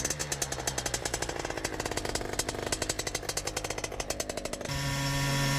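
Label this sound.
motorized bicycle engine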